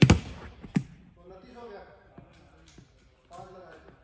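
A bowled ball knocking hard in an echoing sports hall: a quick double knock, then a single sharp knock just under a second later. Voices talk quietly afterwards.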